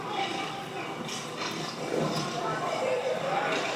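Indistinct voices and street noise from a phone livestream recording played back over courtroom speakers, with a few sharp knocks around the middle.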